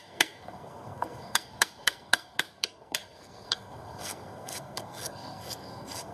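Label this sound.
hammer and chisel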